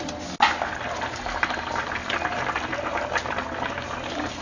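Korean spicy fish stew (maeuntang) boiling in an enamelled cast-iron pot: a steady crackle of many small bubbles. A single sharp click about half a second in.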